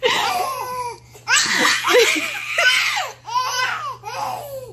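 Twin babies laughing in about three bursts of high-pitched giggles, with short pauses for breath between them.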